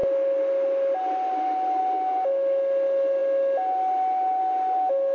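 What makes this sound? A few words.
level crossing alarm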